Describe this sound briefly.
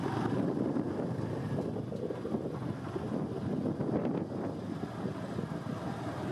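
Motorbike engines running with steady street-traffic noise.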